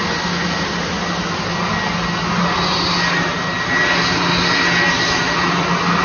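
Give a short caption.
Gas-powered leaf blower running steadily at high throttle, a motor hum under a rushing air roar, with small surges in level.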